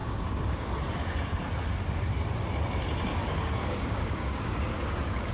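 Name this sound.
car engine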